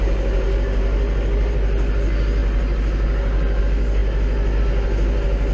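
Zetor 6340 tractor's four-cylinder diesel engine running steadily, heard from inside the cab, while it pulls a Cambridge roller across the field.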